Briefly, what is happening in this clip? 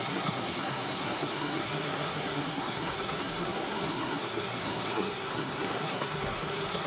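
Milling machine running steadily on a test run after being pressure washed: an even mechanical hum from its motor and hydraulic pump as the hydraulically driven table traverses.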